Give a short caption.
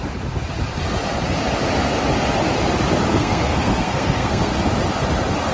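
Ocean surf breaking and washing up the sand in slow swells, with wind rumbling on the microphone.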